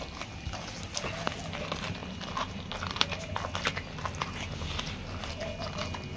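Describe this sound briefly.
Dog chewing a raw Spanish mackerel head: irregular crunches and clicks of teeth on fish bone.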